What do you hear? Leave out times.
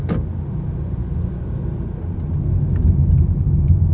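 A car driving through town, heard from inside the cabin: engine and tyre noise that grows louder as the car picks up speed.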